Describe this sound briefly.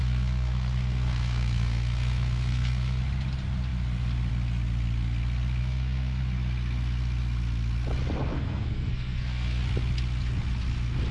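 Ford 8N tractor's four-cylinder flathead engine running steadily.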